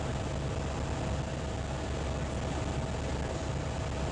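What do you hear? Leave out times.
Helicopter in flight heard from inside the cabin: steady, loud rotor and engine noise with a constant whine over it.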